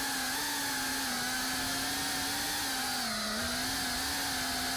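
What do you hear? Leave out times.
Quadcopter drone's electric motors and propellers whining loudly and continuously.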